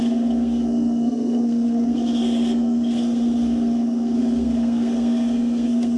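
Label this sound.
machine hum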